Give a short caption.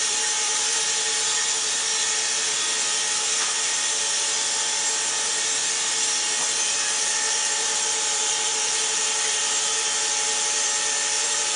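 Multiple-spindle vertical slicer running, its saw blades cutting wooden boards. It gives a loud, unbroken hiss with a constant whine underneath.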